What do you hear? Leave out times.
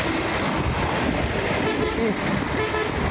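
Road traffic heard from a moving bicycle, with wind rushing over the microphone.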